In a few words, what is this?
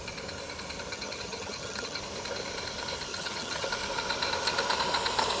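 steam locomotive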